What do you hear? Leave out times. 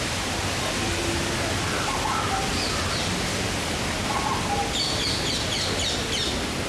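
Outdoor ambience.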